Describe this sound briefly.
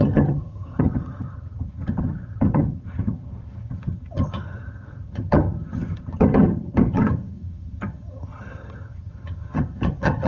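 A Land Rover 90 replacement differential being worked into the rear axle casing by hand.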